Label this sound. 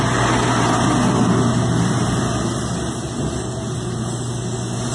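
background hum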